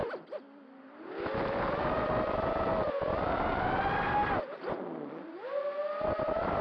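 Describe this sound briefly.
FPV quadcopter's four 2306 2400 kV brushless motors and propellers whining, the pitch rising and falling with throttle, over a rush of wind.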